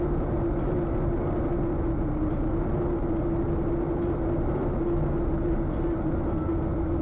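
Loud, steady engine and road noise of a moving car, heard from inside the cabin through a dashcam's microphone, with a constant low hum.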